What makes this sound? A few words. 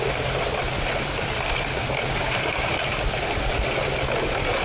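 ice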